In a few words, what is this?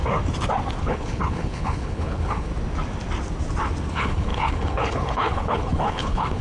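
footsteps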